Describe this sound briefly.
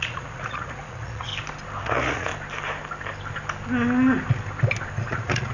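Close-up mouth sounds of eating spaghetti by hand.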